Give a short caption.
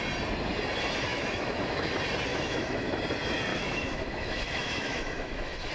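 Freight cars of a long train rolling past close by: a steady rumble of steel wheels on rail with a rhythmic clickety-clack as the wheel sets cross rail joints.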